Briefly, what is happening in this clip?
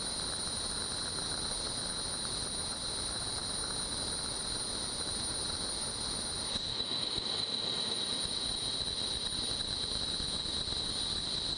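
Helicopter engine and main rotor running: a loud, steady noise with a constant high whine over it.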